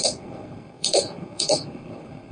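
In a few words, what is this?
computer mouse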